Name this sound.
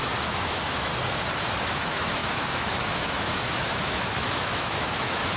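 wind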